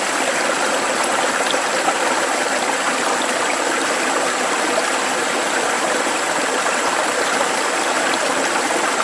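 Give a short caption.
Shallow rocky stream running over stones and pebbles: a steady, even rush of water with no pauses or single splashes.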